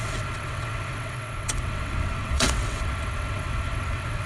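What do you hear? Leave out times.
Sharp clicks of computer input, four in all.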